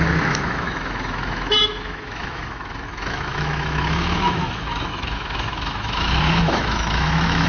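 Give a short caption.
Godrej forklift engine running, its pitch rising and falling several times as it revs while the clamp and mast carry and lift a paper roll.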